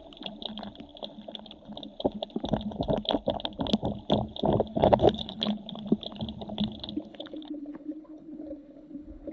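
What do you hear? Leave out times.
Creek water heard through a submerged camera.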